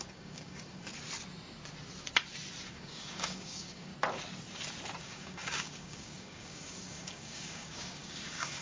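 Sheets of craft paper being handled, lifted and laid on top of one another: soft rustling and sliding of paper with a few sharp ticks, the loudest about two seconds in.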